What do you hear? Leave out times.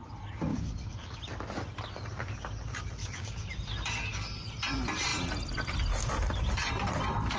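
Irregular small metallic clicks, knocks and rattles as the truck's exhaust pipe is handled under the rear axle.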